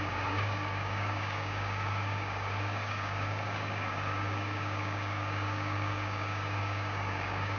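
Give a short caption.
Diesel engine of a JCB 3DX backhoe loader running steadily while the backhoe arm digs, a constant low drone.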